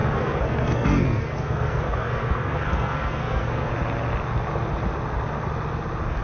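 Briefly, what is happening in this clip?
Steady rumble of road traffic.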